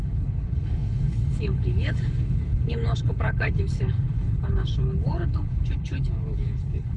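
Steady low rumble of a car driving, heard from inside the cabin, with a person talking over it from about one and a half seconds in.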